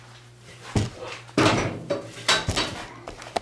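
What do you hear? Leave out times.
Knocks and clatter of a round wooden bowl blank screwed to a backing board being handled and set down against the bandsaw table.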